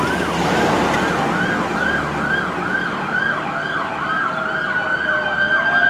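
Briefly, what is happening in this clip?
Sirens of responding fire apparatus, a battalion chief's Ford F-250 and a fire engine, sounding together. Rapid yelp cycles run over slow rising-and-falling wails, and a lower tone glides slowly down. The sirens grow louder as the vehicles approach.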